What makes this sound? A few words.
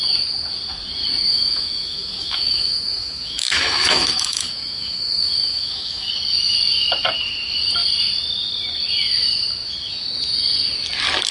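insects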